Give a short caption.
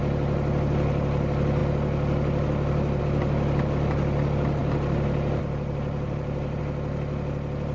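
Compact tractor engine idling steadily, heard close from the operator's seat.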